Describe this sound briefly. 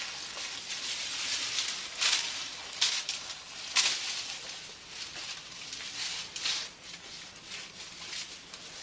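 Leafy branches rustling and crackling as elephants pull them down with their trunks and strip off the leaves, in irregular bursts.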